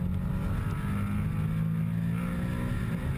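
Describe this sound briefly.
Onboard sound of a historic saloon race car at racing speed: its engine running hard under load, with wind noise over the microphone.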